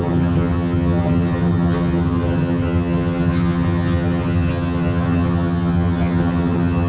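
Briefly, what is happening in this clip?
Steady low machine hum of a convenience store's refrigerated cases and air handling, with a faint high tone that comes and goes a few times and a few light clicks.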